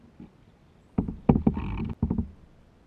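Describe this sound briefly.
Kayak paddling.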